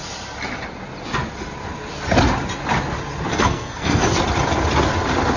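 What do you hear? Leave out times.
Battle LET2 McNeilus ZR automated side-loader garbage truck at work: the engine running under a string of sudden hisses and clanks.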